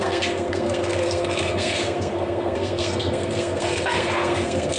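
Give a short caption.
Plastic seasoning sachets crinkling and rustling as they are torn and squeezed out over a pot of noodles, with scattered light clicks, over a steady low hum.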